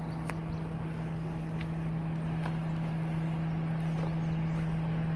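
A steady low hum throughout, with a few soft, irregular steps on gravel.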